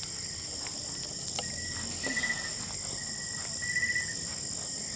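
Night chorus of crickets: a steady high-pitched drone, with a shorter, lower trill coming and going several times.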